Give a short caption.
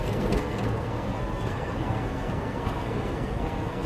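Steady engine and road noise inside a truck's cab while driving at town speed.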